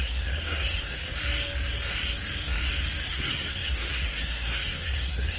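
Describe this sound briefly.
Crickets and other night insects chirping: a steady high-pitched drone.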